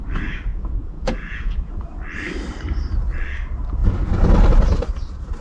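Ducks quacking in a steady series, about one call a second, then rustling noise takes over about three and a half seconds in.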